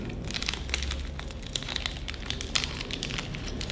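Small plastic parts bag crinkling in the hands: a continuous run of quick, crisp crackles.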